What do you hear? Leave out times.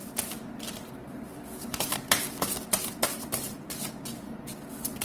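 A deck of tarot cards being shuffled by hand.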